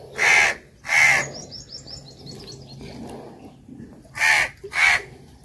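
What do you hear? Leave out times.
Crow cawing.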